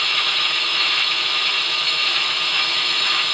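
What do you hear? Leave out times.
2x72 belt grinder running steadily with a medium-coarse surface conditioning belt, a steel knife blade held against the belt at times, giving a dense hiss over a steady whine.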